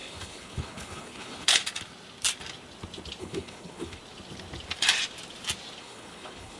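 A pen writing on a sheet of paper lying on a hard countertop: a few short scratching strokes mixed with light taps and knocks.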